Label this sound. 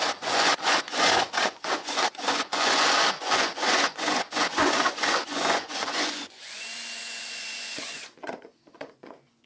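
cordless drill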